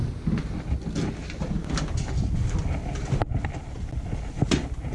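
Footsteps and rubbing handling noise from a body-worn action camera, with a few sharp clicks and knocks; the loudest knock comes near the end.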